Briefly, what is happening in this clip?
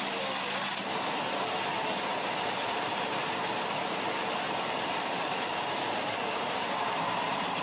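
Steady hissing rush of fire hose streams spraying water onto rubble, with fire apparatus engines running underneath.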